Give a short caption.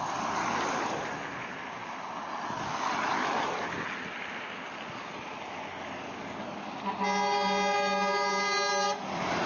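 Road traffic passing close, swelling and fading with each heavy truck.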